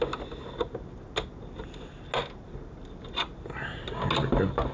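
Sharp clicks and taps of a screwdriver and small screws against the sheet-metal case of a vehicle video entertainment unit as it is worked on by hand, about one a second, with one louder click a little past two seconds in and a quick cluster near the end.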